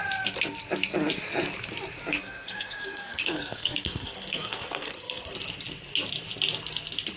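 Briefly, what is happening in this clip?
Water splashing and sloshing in a plastic tub as hands scrub a small puppy in soapy water, with many small irregular splashes.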